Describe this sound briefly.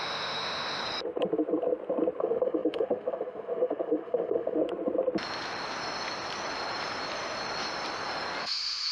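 Rainforest ambience on trail-camera audio: a dense chorus of insects and frogs with steady high-pitched trills, its character changing abruptly several times where the clips cut. Early on there is quick chirping.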